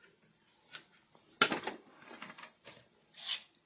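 Objects being handled and set down on a desk: a sharp click about a second in, a louder clunk just after, then a couple of softer knocks and scrapes near the end.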